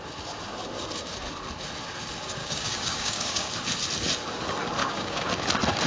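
Dry, tall grass rustling and crackling under running footfalls, growing louder about two and a half seconds in.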